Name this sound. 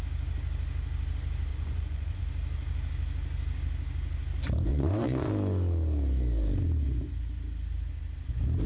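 car engine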